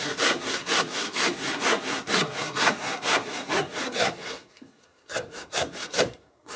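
Hand saw cutting overhead timber framing in quick, even back-and-forth strokes. It stops about four and a half seconds in, saws briefly, pauses again, then resumes near the end.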